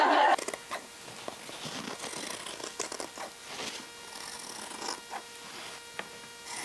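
A burst of voices cuts off about half a second in, then dressmaking shears cut through fabric on a table: a run of faint, irregularly spaced snips as the blades close through the cloth.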